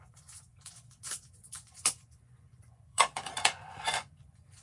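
Small product packaging being worked open by hand: scattered clicks and short rustles, then about a second of dense, louder rustling a little after three seconds in.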